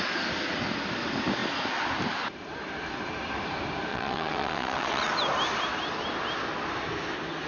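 Steady jet engine noise from an Airbus A330-900neo's Rolls-Royce Trent 7000 engines as the airliner rolls along the ground, mixed with wind buffeting the microphone. The sound drops abruptly about a third of the way in. A short series of faint high chirps comes around the middle.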